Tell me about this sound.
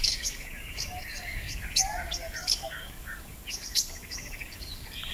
Rural Sound - Birds 2
| - Description - |
Ambient sound of birds singing in a very calm rural area
birds, nature, birdsong, bird, forest, field-recording